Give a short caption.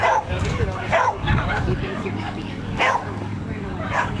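A dog barking repeatedly, about ten short, sharp barks at uneven intervals, over a steady low hum.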